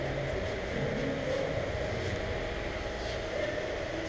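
Steady low background rumble of a busy indoor hall, with faint wavering sounds like distant voices mixed in.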